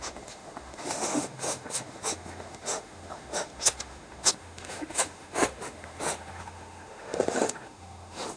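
Eating egg noodles up close: a string of short mouth clicks and chewing smacks, with two longer slurps of noodles, about a second in and near the end.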